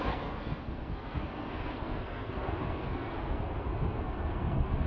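Airbus A350 XWB's twin Rolls-Royce Trent XWB turbofans heard from the ground as the airliner banks overhead in a low flypast: a loud, steady jet noise whose high hiss fades a little while the low rumble grows stronger near the end.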